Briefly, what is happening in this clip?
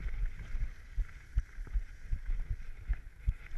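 Mountain bike riding fast down a dirt forest trail: wind buffeting the microphone over a low rumble of tyres on dirt, with frequent rattling knocks from the bike going over roots and bumps.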